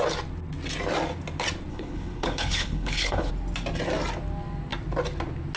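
Metal slotted ladle scraping and clinking against the side of an aluminium pressure cooker while stirring a thick chicken masala, in irregular strokes about once a second, with the sharpest clink near the end. A steady low hum runs underneath.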